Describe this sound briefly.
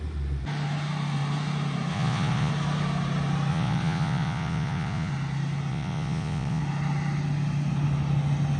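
An SUV engine running steadily.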